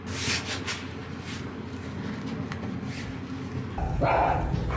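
A few soft rustles as a laptop bag is handled. About three and a half seconds in, a small dog barks twice, loudly.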